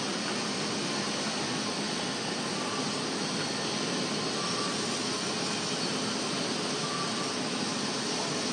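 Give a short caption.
Steady, loud roar of a steel foundry pouring floor while molten steel is bottom-poured from a ladle into moulds, with flames flaring around the pour.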